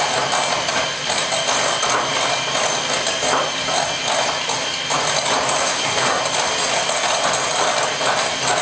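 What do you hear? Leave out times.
Electric hand mixer running steadily, its beaters churning thick cake batter of creamed butter, sugar and eggs in a glass bowl.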